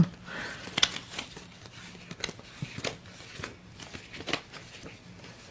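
A short laugh, then faint, irregular paper rustling and light clicks of paper being handled, as when pages are leafed through.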